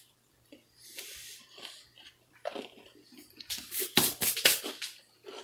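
Crunching and chewing of an MRE cracker spread with peanut butter, in scattered crisp bites, with the loudest run of crunches about three and a half to four and a half seconds in.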